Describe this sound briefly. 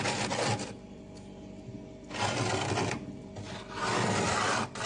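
Bare fingers scraping thick frost off the inside walls and evaporator cover of a freezer.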